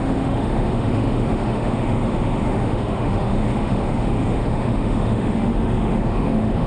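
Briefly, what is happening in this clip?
Scion FR-S race car's 2.0-litre flat-four engine at racing revs, heard from inside the cockpit.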